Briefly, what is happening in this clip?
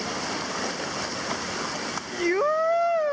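Whitewater rapids rushing steadily.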